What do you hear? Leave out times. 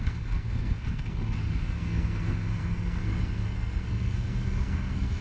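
Sport motorcycle engine running at road speed with wind rushing over the microphone.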